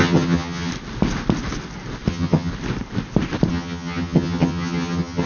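Chest wall percussion: a physician's fingers tapping on a middle finger pressed into the intercostal spaces of a patient's chest, in quick pairs of soft taps at about one pair a second as he moves from spot to spot.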